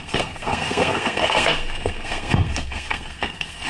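A cardboard retail box being opened and handled: the paperboard flap scrapes and crackles, with scattered small clicks, a sharper click about one and a half seconds in, and one louder knock about two and a half seconds in.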